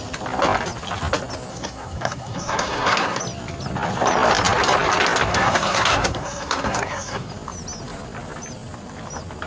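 Dry rustling and scratching of nest grass as a small bird shifts about in its nest, heaviest a little before the middle. Short high bird chirps recur every second or so.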